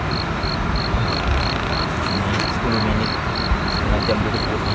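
An insect in the grass chirping steadily, a high-pitched pulse repeated about three times a second, in the manner of a cricket.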